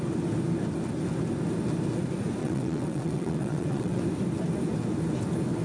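Jet airliner's engines and airflow heard inside the passenger cabin during the climb after take-off: a steady, unbroken low rush, with a faint thin high whine above it.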